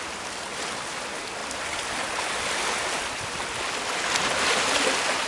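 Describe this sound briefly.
Boat engines running through the inlet over steady surf and wind noise.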